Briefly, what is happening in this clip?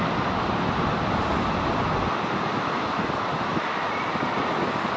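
Common guillemots calling on a breeding ledge.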